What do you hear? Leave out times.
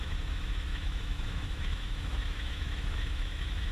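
Suzuki GS500E's air-cooled parallel-twin engine running steadily under way, with wind rushing over the camera microphone.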